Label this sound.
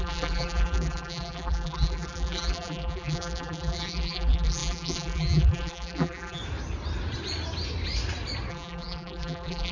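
bird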